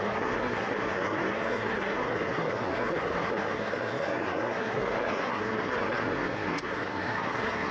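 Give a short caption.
Diesel engines of parked semi trucks idling close by: a loud, steady drone with a scatter of faint clicks.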